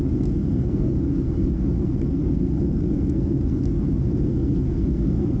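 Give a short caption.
Steady low rumble of a Boeing 737 airliner's cabin in flight: engine and airflow noise heard from a window seat over the wing, muffled, with almost nothing in the higher pitches.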